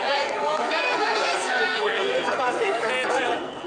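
A group of people chattering and calling out at once, many voices overlapping with no single voice clear.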